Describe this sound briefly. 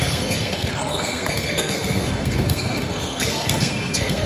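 Indoor volleyball in a large echoing sports hall: balls thud against hands and the wooden floor over a constant background of bouncing and players' voices.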